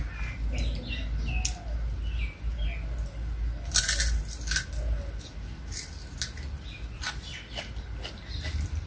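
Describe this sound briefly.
Eating by hand: rice and curry squished and mixed with the fingers, chewed, with sharp clicks and smacks.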